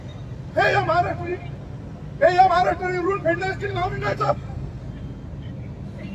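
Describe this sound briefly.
A man speaking into a microphone in short phrases separated by pauses, over a steady low rumble.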